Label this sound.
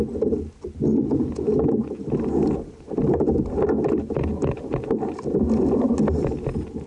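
water on kayak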